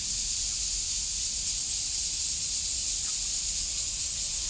Beitou, Taipei - Community Park
Summer evening, the park, Cicadas chirping, The frogs, Dog barking, Binaural recordings